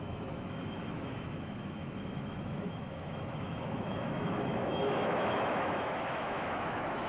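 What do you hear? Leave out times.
B-52 bomber's eight turbojet engines at takeoff power as the jet lifts off and climbs past.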